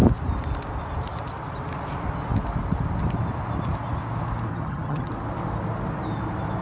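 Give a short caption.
Horse's hoofbeats as it canters over a sand arena.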